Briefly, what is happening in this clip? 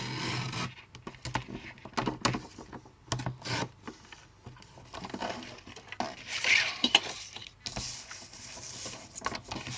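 Sliding paper trimmer cutting cardstock.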